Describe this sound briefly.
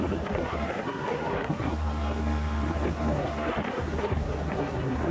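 Wind buffeting the microphone in a low, uneven rumble, over the steady running of a distant ride-on drum roller's engine.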